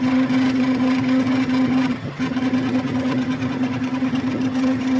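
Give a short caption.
Sintron kit 3D printer running: its stepper motors whine at a steady pitch with a fast, fine ticking as the print head moves.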